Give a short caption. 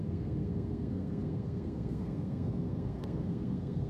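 Steady cabin noise inside an Airbus A319 descending to land, heard from a window seat over the wing. Engine and airflow make an even drone, with a steady mid-pitched hum running through it.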